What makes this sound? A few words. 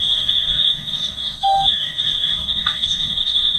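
insect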